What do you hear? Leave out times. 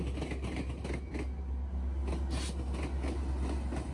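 GO Transit bilevel commuter train passing close by, its horn sounding as the cab car approaches and its wheels clacking over the rail joints.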